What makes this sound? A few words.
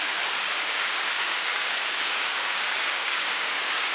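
water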